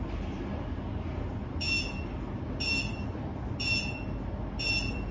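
Chkosda CH3393 LED countdown clock beeping four times, one short high-pitched beep a second, starting about two seconds in, as the countdown runs through its final seconds.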